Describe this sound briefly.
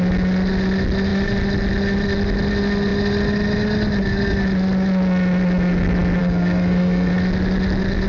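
Single-cylinder two-stroke kart engine running under load at around 12,000 rpm.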